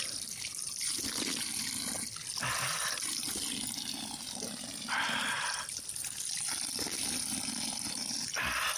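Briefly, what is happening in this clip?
Water scooped with a black container and poured out, splashing and trickling in several short separate bursts.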